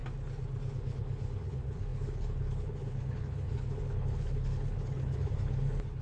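Piston aircraft engines and propeller running steadily at low power, heard from inside the cabin of a twin-engine light aircraft. The sound drops abruptly about five and a half seconds in.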